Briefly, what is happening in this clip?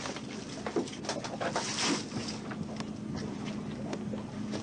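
Fishing boat's engine running steadily, with wind buffeting the microphone.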